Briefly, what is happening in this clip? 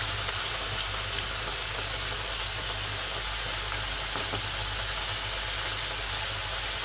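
Battered chicken pakodi pieces deep-frying in hot oil: a steady sizzle of bubbling oil.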